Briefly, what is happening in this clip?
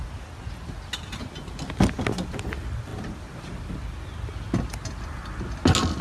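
Wind buffeting the microphone as a low rumble, with a few sharp clicks and knocks over it.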